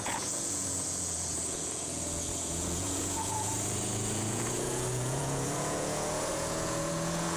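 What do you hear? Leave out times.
Car engine running hard on a winding hill climb, its pitch climbing through several long rises and easing off again between bends, with a steady rush of wind and road noise.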